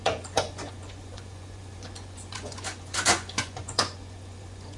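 Scattered light clicks and knocks of plastic plugs and cables being handled while a power plug is pushed into a socket, a few at first and a closer cluster about three seconds in, over a faint steady low hum.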